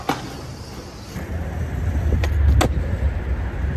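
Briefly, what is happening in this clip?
Skateboard wheels rolling on asphalt with a low rumble, with sharp clacks of the board.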